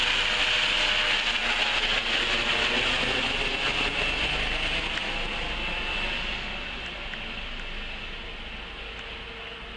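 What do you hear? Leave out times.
Eurocopter EC135 air ambulance helicopter flying overhead: turbine whine and rotor sound, loud and steady.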